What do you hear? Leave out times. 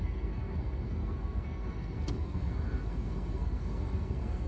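Muffled rumble of a freight train, hauled by an EF510-500 electric locomotive, passing a level crossing, heard from inside a car's cabin.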